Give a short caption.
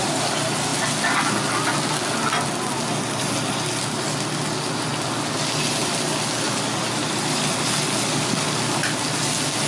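Kobe beef steak sizzling on a teppanyaki griddle: a steady frying hiss, with a few light clicks of the chef's knife and fork against the steel plate.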